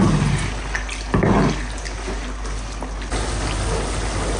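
Tomato paste, onion and bay leaves frying gently in oil in a nonstick pan, with a wooden spatula stirring and scraping through it; two sharper strokes of the spatula, one near the start and one about one and a half seconds in.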